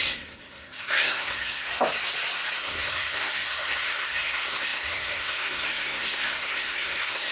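Ice rattling in a copper-coloured metal cocktail shaker (tin-on-tin) shaken vigorously to mix and chill a cocktail, a dense steady rattle that starts about a second in.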